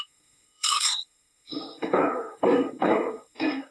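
Kitchen clatter while dough is being shaped: a sharp clink of a utensil about half a second in, then a quick run of four or five knocks on the work surface.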